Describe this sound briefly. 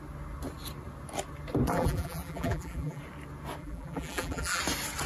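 Pages of an oversized hardcover comic book being turned by hand.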